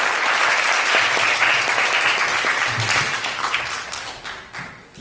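Audience applauding, the clapping thinning out and dying away over the last second or two.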